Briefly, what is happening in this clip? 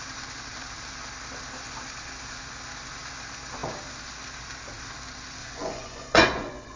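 Food sizzling steadily in a cast-iron skillet.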